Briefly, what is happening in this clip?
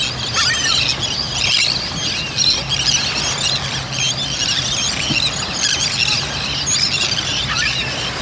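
A large mixed flock of gulls and terns calling without a break: many short, high calls overlapping into a constant chatter, with a faint low steady hum underneath.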